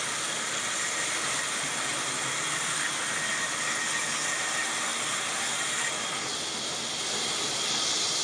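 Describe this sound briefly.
Large sawmill band saw running and sawing a log lengthwise.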